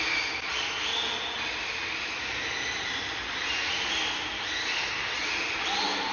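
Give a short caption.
Electric radio-controlled drift car running and drifting on concrete: its motor whines up and down in pitch with the throttle, over and over, with the hiss of tyres sliding.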